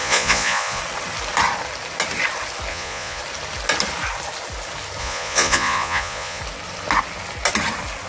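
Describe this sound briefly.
Chopped conch and vegetables sizzling as they sauté in a pot and are stirred. The spoon clicks sharply against the pot at irregular moments.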